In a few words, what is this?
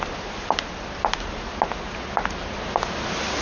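footsteps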